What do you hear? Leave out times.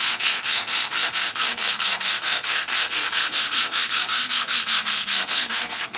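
Hand sanding cured gel coat on a fiberglass Laser daggerboard with 220-grit sandpaper wrapped around a small wooden block.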